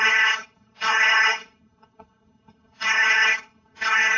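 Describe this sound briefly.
School fire alarm horn sounding in a buzzy tone.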